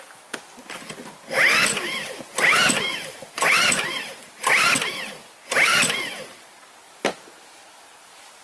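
Champion 2000W inverter generator (73536i) being pull-started by its recoil cord: five pulls about a second apart, each a whirr rising and falling in pitch as the engine cranks, without catching, because the fuel shut-off on top is still closed. A single sharp click follows near the end.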